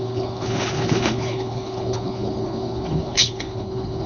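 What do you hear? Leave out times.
Manual caulking gun squeezed to lay a bead of caulk along a window frame.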